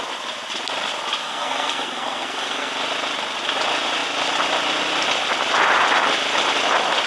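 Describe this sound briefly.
Dirt bike riding down a wet dirt trail: a steady rushing noise of wind and tyres on the trail.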